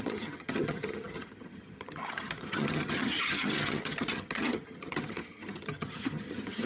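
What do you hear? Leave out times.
Stiff clear plastic blister packaging and a cardboard box handled by hand: irregular clicks, taps and crinkles.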